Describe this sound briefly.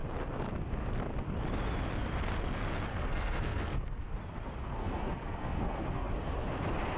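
Wind buffeting the microphone over the engine noise of the Red Arrows' BAE Hawk jets passing in formation.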